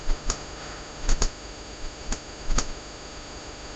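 Computer mouse clicking: a handful of short, sharp single clicks, two of them in quick pairs, over a faint steady background hum.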